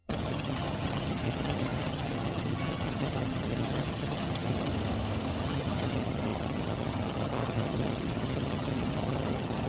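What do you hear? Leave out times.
Engine of an altered-stock pulling truck, a square-body Chevrolet pickup, idling steadily with a constant low hum.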